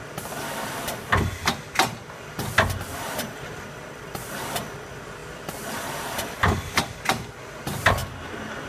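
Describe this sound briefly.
Automatic side-seal film wrapping machine running, a steady mechanical drone with faint held whining tones. Over it come short bursts of hiss and repeated clusters of sharp clacks as the tubs pass through.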